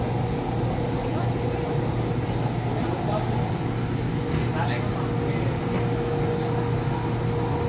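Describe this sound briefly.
Inside a moving light rail car: the steady running noise of the train on the track, with a low steady hum.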